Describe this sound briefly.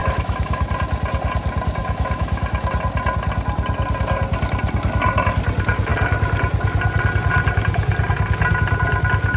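Engine-driven sugarcane crusher running, its engine keeping a steady, rapid, even beat while cane stalks are crushed between the grooved iron rollers.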